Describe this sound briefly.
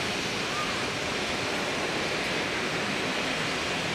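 Steady rushing roar of an Airbus A321 airliner's jet engines as it touches down on a wet runway and rolls out, growing slightly louder through the roll-out.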